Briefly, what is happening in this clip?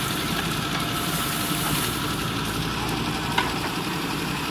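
JCB 3DX backhoe loader's diesel engine running steadily as the backhoe digs and swings soil.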